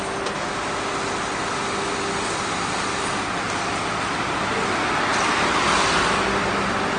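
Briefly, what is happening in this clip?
Road traffic on a busy city street.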